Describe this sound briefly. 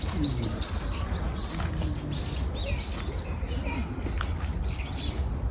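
Small birds chirping again and again over a low steady rumble.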